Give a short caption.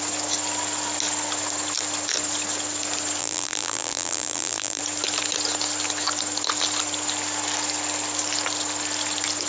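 Knife scraping scales off crucian carp and knocking on a wooden board, in irregular sharp clicks and short scrapes. Underneath runs a steady high chirring of insects.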